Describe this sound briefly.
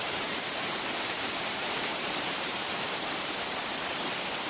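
Waterfall.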